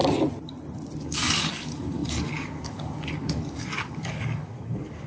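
Crispy fried chicken being dipped into a creamy sauce, then bitten and chewed close to the microphone: a run of irregular crisp crunches, the loudest about a second in.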